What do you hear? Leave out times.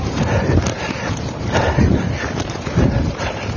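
Hoofbeats of a young black mare trotting on soft sand arena footing: a running series of muffled thuds.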